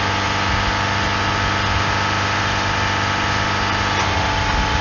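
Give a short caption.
Car engine running steadily at a raised speed while hooked by jumper cables to a semi truck's dead batteries, charging them.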